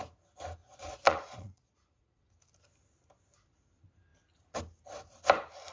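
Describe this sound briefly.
Santoku-style kitchen knife slicing a cucumber on a wooden cutting board: runs of sharp knocks as the blade cuts through and strikes the board, with pauses between runs.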